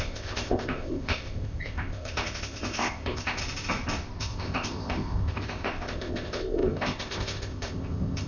körnerstr., ubahn / subway - elevator ride
Cologne, Germany